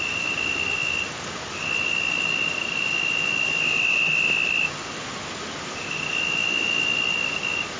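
An insect trilling on one high steady pitch in three long stretches of one to three seconds each, over a constant faint high hiss.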